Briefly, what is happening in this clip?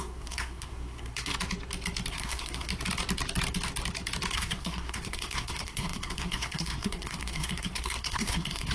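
Fast, continuous typing on a Keychron K3 low-profile mechanical keyboard with Keychron low-profile optical White switches: a dense, irregular run of key clacks, a little rattly.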